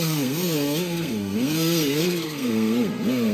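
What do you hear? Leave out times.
Dirt bike engines revving hard and unevenly, their pitch surging up and down again and again as the throttle is worked, typical of bikes clawing for grip on a muddy hill climb.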